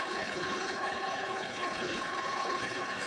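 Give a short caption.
Precision Matthews PM-1440GT metal lathe running steadily, its gear train giving a steady whine with several pitches over a mechanical rumble.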